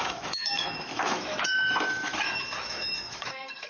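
Rube Goldberg machine parts clattering: a quick run of knocks and clicks, with several short metallic rings mixed in.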